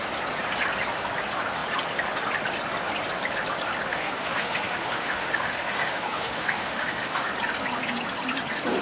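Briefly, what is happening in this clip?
Steady rain falling: an even hiss of countless small drops, unchanging throughout.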